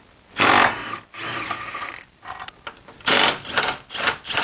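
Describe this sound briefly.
Cordless impact wrench driving out a subframe bolt.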